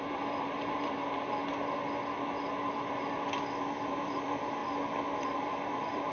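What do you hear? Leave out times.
A steady mechanical hum with one constant low tone that does not change.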